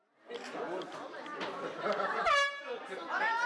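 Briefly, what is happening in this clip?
Ringside crowd chatter and overlapping shouted voices.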